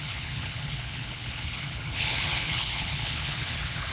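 Boneless, skinless chicken thighs sizzling as they sear in a preheated, lightly oiled cast iron skillet. The sizzle swells about two seconds in as a second thigh is laid into the hot pan.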